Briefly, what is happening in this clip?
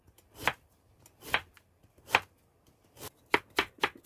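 Kitchen knife slicing a squash on a bamboo cutting board, each cut ending in a sharp knock of the blade on the board.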